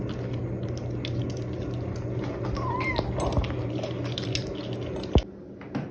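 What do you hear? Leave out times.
Kittens eating from a metal bowl, with small clicks and chewing, and high kitten meows.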